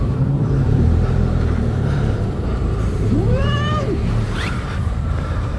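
A domestic cat meows once, about three and a half seconds in; the call rises and then falls in pitch over about a second. A steady low rumble runs underneath.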